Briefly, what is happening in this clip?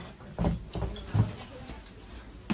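Land train passenger carriage rattling and clunking as it rolls along the road, over a low rumble, with irregular sharp knocks.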